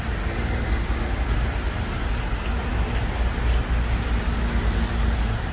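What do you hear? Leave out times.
City street traffic: a steady low rumble of cars going by.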